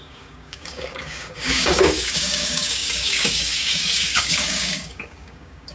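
Bathroom sink tap turned on about one and a half seconds in, water running into the basin for about three seconds, then stopping.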